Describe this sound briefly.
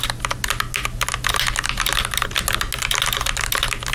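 Typing test on an NK87 aluminum-case mechanical keyboard fitted with lubed Gateron Ink Black linear switches, GMK keycaps and stock unlubed plate-mount stabilizers. It is a steady, fast run of keystrokes.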